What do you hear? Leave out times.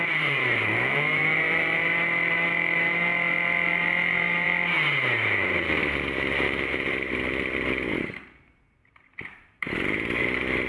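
A 26cc two-stroke brush cutter engine revved hard on the throttle.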